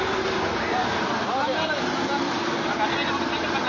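A vehicle engine running with a steady hum, under people talking.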